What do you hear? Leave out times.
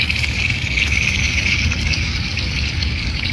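Thin pond ice set ringing by an object thrown onto it, which skids across the surface.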